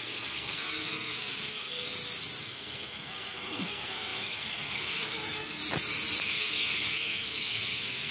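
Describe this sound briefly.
Cheap toy quadcopter drone in flight, its small propellers and motors making a steady high whir, hiss-like, with a pitch that wavers as the motors speed up and slow down.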